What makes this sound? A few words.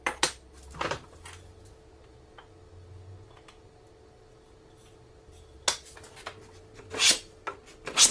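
hand plane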